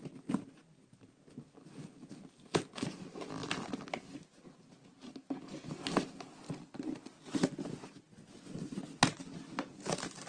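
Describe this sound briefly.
Cardboard shipping box being opened by hand, with irregular tearing and crinkling sounds throughout.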